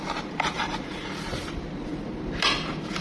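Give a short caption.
A plastic toy train handled with gloved hands over a cardboard box.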